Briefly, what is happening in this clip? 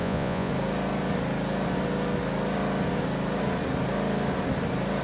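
Tractor engine running steadily at an even speed, with no change in pitch or level.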